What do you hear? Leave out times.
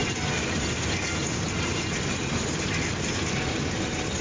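Combine harvester running steadily while harvesting, engine and threshing machinery together as a continuous mechanical noise heard from the driver's seat.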